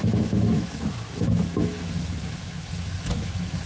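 Hot water poured from a pot through its strainer lid into a stainless steel sink, splashing over a colander as cooked broccoli is drained. Two sharp knocks come about one and a half seconds in.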